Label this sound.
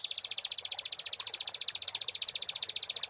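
prinia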